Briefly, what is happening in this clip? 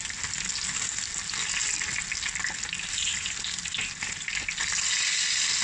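Flour-dusted sardines shallow-frying in hot oil in a frying pan, a steady sizzle.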